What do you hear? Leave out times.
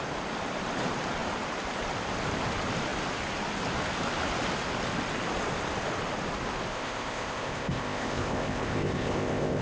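Steady rushing noise that swells a little now and then.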